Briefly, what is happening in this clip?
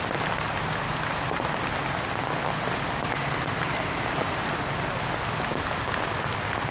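Rainwater pattering onto surfaces: a steady hiss with scattered, irregular drop hits landing close by.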